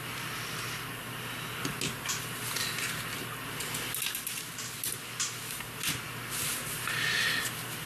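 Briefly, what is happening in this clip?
Steady low hum with scattered light clicks and rustles of hands working a knitted shawl with a darning needle and scissors while weaving in yarn ends.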